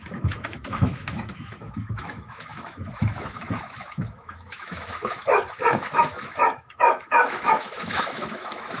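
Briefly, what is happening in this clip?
Tibetan mastiff puppies splashing and pawing at water in a plastic paddling tub, with irregular sloshing and scrabbling throughout.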